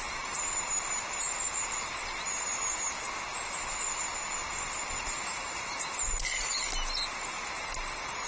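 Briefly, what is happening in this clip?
Small songbirds calling on and around an osprey nest with thin, high chirps, over wind rumbling on the microphone.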